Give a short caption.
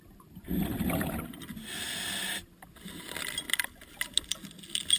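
Underwater breathing of a scuba diver through a regulator.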